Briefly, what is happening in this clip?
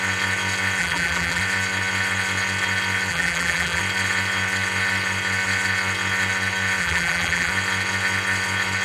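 Steady electrical hum and motor whir from a vacuum glow-discharge apparatus, its vacuum pump and high-voltage supply running while the gas between the ring electrodes glows.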